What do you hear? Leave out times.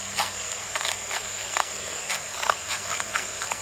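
Steady high insect trill.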